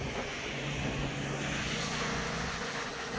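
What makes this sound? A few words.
lawn mower engine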